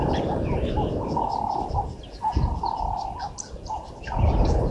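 Wild birds chirping in many short, high calls over a low rumble, with a pulsing call near 1 kHz. The rumble eases off for about two seconds in the middle.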